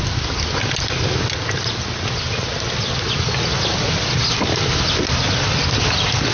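Wood fire crackling in the firebox of an iron cauldron stove: irregular sharp pops and snaps from burning planks and logs, with a low steady rumble underneath.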